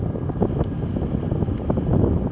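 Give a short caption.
Wind buffeting the microphone of a handlebar-mounted action camera while cycling, a steady low rumble, with scattered small ticks.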